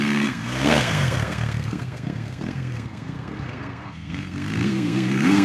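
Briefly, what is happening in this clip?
Enduro dirt bike engines revving hard as riders come through one after another, the pitch climbing and dropping with each throttle and gear change.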